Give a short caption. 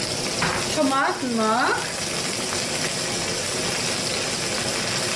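Onions sizzling steadily in hot oil and the drippings left from searing a beef shank in a wide frying pan.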